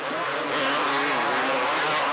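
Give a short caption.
Several two-stroke supercross motorcycles racing, their engines revving up and down over and over as riders throttle on and off through the jumps and turns, with the engine notes overlapping.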